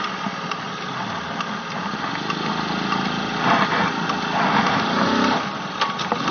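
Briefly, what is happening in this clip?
Small step-through motorbike's engine heard from the rider's seat.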